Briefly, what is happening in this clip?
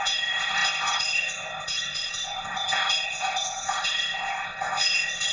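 Brass hand bells ringing continuously with rapid metal strikes of a hand-held gong, as played during the aarti of a Hindu fire ritual.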